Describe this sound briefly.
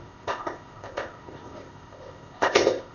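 Small screws clicking and scraping against the metal dial and bezel of a vintage kitchen clock as they are set back in by hand.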